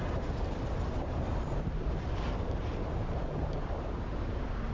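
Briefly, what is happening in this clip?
Steady city traffic and road noise, a continuous rumble and hiss, with several short car-horn toots scattered through it.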